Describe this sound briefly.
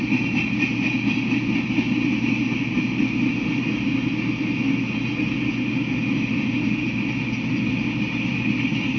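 Freight train cars rolling past on the rails: a steady rumble of wheels and couplings.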